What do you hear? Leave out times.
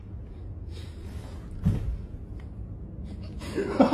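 A person laughing, first in a short burst and later in a longer choppy stretch.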